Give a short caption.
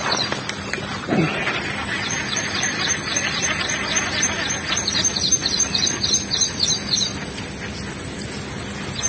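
Birds calling in repeated runs of quick, high chirps, over a steady high-pitched ringing.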